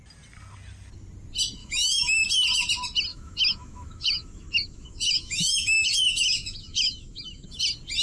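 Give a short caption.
Lesser whistling ducks calling.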